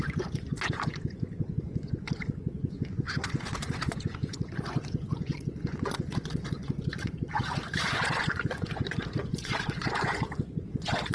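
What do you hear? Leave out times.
A bare hand scooping wet mud and muddy water out of a flooded hole in the ground: irregular squelching and sloshing, with a few louder scoops.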